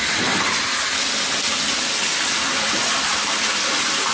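Water gushing steadily up out of a toilet bowl and spilling over its rim onto the floor: a toilet overflowing, backed up by storm flooding.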